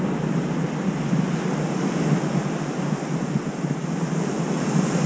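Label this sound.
ocean surf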